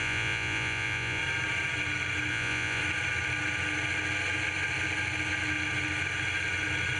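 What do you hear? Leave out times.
Homemade band sawmill, driven by a 24 hp Kohler lawn-mower engine, running steadily under load as its new blade cuts through a dry locust board. A steady high whine sits over the engine note.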